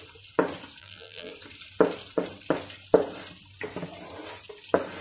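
Steady hiss of oil frying, with a knife scraping chopped onion off a plastic chopping board into a pan of batter, making about seven sharp clicks and knocks.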